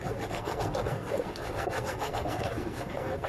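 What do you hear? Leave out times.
Knife blade carving a groove into a round fishing float: a continuous rasping scrape, thick with small clicks, with a few sharper snaps scattered through.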